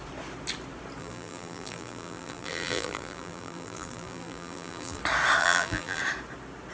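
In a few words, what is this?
plastic packaging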